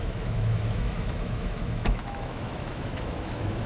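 Low steady rumble of a car running, heard from inside the cabin, with one sharp click about two seconds in.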